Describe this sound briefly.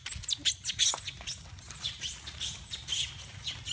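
Long-tailed macaques shrieking in a rapid run of short, sharp, high-pitched cries.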